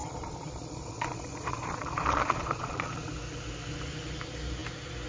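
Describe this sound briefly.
A drink being poured into a glass, the pour gurgling and rising in pitch as the glass fills, with a few faint clicks.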